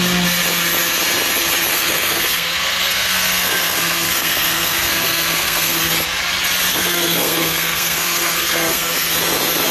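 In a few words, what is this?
angle grinder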